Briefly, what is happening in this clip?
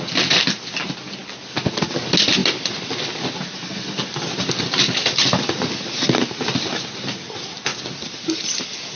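Siamese kittens scampering and scrabbling as they chase a paint brush: irregular light scratches and taps.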